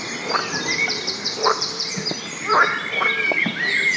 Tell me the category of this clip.
Soundscapes > Nature